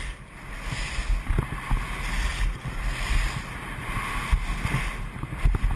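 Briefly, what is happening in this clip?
Wind buffeting the microphone of a skier's action camera on a fast downhill run.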